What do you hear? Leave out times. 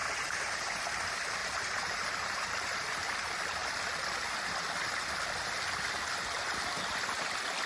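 Small rocky stream running and gurgling over stones, a steady rush of water.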